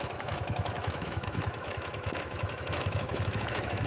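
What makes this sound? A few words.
motorcycle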